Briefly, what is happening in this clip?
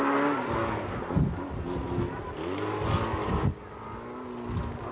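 A small hatchback's engine revving hard as the car is driven through a dirt gymkhana course, its pitch rising and falling with throttle and gear changes.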